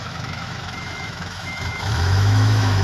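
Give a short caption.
Dump truck reversing.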